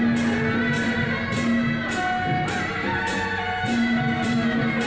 Sec., Guiyang St., Wanhua Dist. - Traditional temple festivals